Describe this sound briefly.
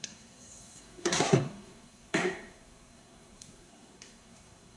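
Metal clicks and clinks of an Aqualung Titan scuba regulator first stage and its hose fittings being handled while the hoses are screwed back into its ports. There are a handful of sharper knocks.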